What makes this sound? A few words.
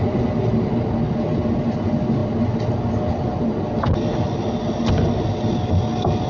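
butcher's knife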